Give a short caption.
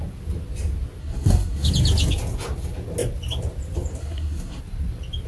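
Small aviary finches chirping in short, high calls.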